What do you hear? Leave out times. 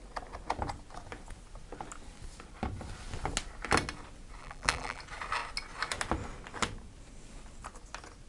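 Plastic parts and wiring of a Makita DUC356 cordless chainsaw being handled and pressed into its plastic housing: irregular light clicks, taps and rattles.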